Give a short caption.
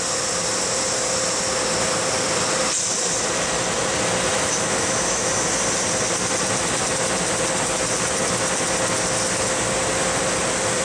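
Tanaka 6 kW laser cutting machine cutting 1-inch mild steel: a steady hiss of assist gas at the cutting head over a constant machine hum.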